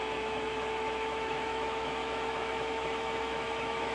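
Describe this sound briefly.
Chinese diesel air heater's blower fan running up to full speed: a steady whine over a haze of moving air, creeping slightly higher in pitch as the fan speeds up. This is the heater's warm-up stage after ignition, with fan and fuel pump being run up to their maximum rate.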